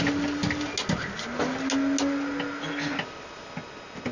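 Sharp clicks of toggle switches being flipped on a Mi-8 helicopter's overhead cockpit panel, about half a dozen in the first two and a half seconds. Under them a steady electrical hum cuts off about a second in, comes back with a slight rise, and stops again about three seconds in.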